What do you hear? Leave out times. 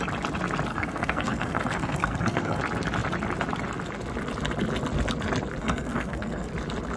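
Pot of Korean seaweed soup (miyeokguk) boiling hard on high heat: a steady bubbling with many small pops.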